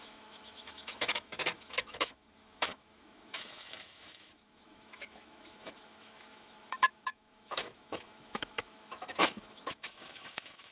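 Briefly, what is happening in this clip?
Steel being knocked and tapped with a hammer, in many short metallic knocks, with two spells of arc-welding crackle.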